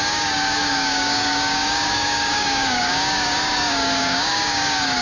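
FPV quadcopter's motors and propellers whining loudly in flight as one buzzing tone, its pitch dipping and rising with the throttle.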